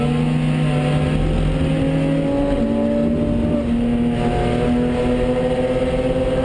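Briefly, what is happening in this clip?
BMW E30 325i race car's straight-six engine heard from inside the cabin under racing load.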